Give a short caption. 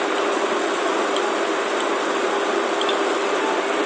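Steady background hiss with a faint low hum running under it, no speech.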